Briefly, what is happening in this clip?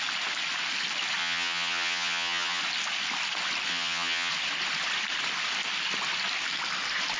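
Steady rain falling on a lake's surface: a dense, even hiss dotted with many sharper individual drop hits.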